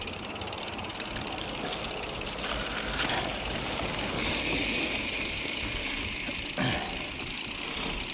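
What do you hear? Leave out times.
Mountain bike riding down a dirt trail: steady tyre and rolling noise with the bike rattling, and wind on the microphone.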